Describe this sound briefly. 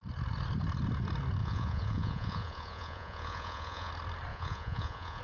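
Kubota M6040 SU tractor's diesel engine running steadily under load as it pulls a plough, heard from a distance.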